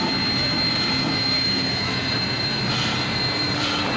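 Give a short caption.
A train running on the rails: a steady rumble with a thin, high whine over it and a few short clanks.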